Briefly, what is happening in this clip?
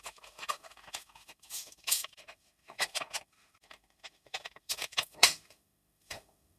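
Scissors snipping through thin aluminium sheet cut from a drinks can.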